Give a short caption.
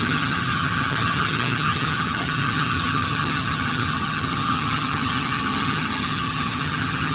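New Holland 1545 rice combine harvester running steadily as it harvests paddy: engine and threshing machinery making a constant low hum with a steady higher whine above it.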